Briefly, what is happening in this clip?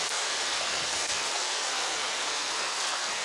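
A steady, even hiss with a few faint clicks.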